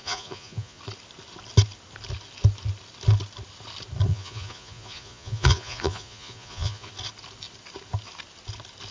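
Footsteps of a hiker walking on a bush trail: irregular soft thumps, roughly one or two a second.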